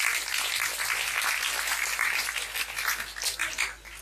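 Audience clapping, a dense patter of many hands that gradually dies away toward the end.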